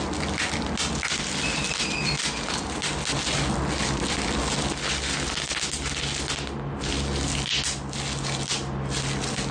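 Bubble wrap being twisted and squeezed in the hands, its bubbles popping in irregular sharp cracks amid plastic crinkling.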